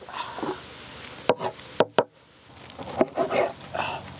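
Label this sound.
mortar and pestle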